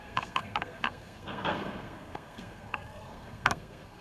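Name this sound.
clicks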